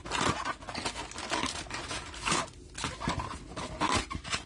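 Cardboard trading-card hanger box being torn open and handled, with the card packs sliding out: irregular scraping, tearing and crinkling of cardboard and pack wrappers, with a sharp crackle about four seconds in.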